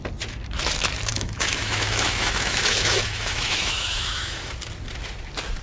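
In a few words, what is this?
window tint film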